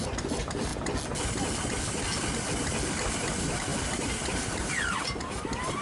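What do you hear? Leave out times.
Vintage Yanmar single-cylinder diesel engine with a spoked flywheel, running steadily.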